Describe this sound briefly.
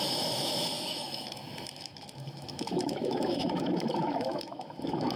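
Scuba regulator breathing underwater.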